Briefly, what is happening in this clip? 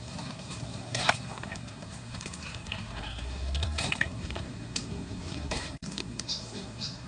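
Wet hands rubbing and peeling the skin off a scalded soft-shell turtle in a metal basin. It sounds as faint, scattered small clicks and wet rubbing noises.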